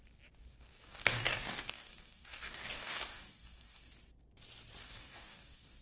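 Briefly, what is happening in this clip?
Bubble wrap being crinkled and pulled off a tea tin by hand, in several irregular rustling bursts.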